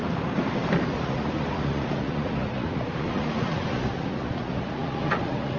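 Steady city street noise of passing traffic at a road crossing, with two short clicks, one about half a second in and one later on.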